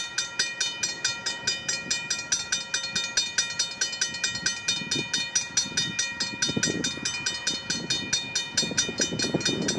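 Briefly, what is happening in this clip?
Mechanical level-crossing bells ringing with fast, even strokes as a train hauled by DG and DI class diesel-electric locomotives approaches.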